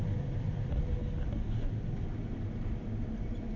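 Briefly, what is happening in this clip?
Combine harvester running while cutting soybeans: a steady, loud, low drone of engine and threshing machinery.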